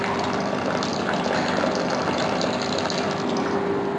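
Aquarium water running out of a tube fed by a submersible suction pump and splashing steadily into the tank below.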